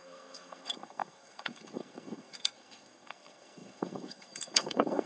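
Metal marking tools, an aluminium square and a steel ruler, clicking and scraping against a wooden board and each other as they are set and shifted to mark a line, with the loudest clatter near the end.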